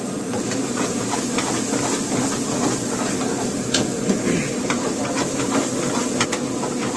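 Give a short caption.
Commercial gas burner on a high flame hissing steadily under a pan of bubbling gravy.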